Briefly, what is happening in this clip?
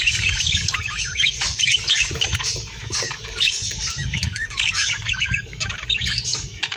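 A flock of budgerigars chattering and warbling continuously.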